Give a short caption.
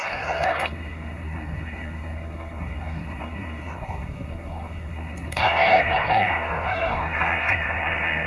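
Xiegu X6100 HF transceiver's speaker playing 20-metre single-sideband reception: band hiss cut off above about 3 kHz, with a weak, distant voice coming through now and then.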